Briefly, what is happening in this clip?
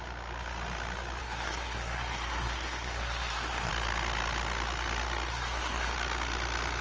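Crawler bulldozer's diesel engine running steadily as the machine works, pushing soil with its blade.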